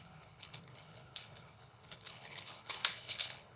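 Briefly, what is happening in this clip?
A few short, sharp clicks and rustles of kitchen utensils and containers being handled.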